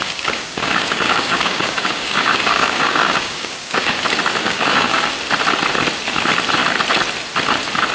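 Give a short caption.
Narrow-gauge rail trolley running along the track, its wheel and track noise sped up into a dense, steady crackle of fine clicks and rattles.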